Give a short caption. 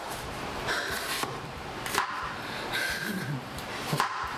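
Kitchen knife chopping red onion on a bamboo cutting board.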